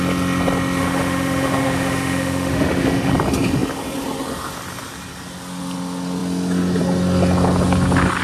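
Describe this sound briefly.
Motorboat engine running at speed, a steady droning note.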